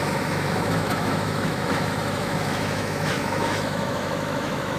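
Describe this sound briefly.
JCB backhoe loader's diesel engine running steadily under work.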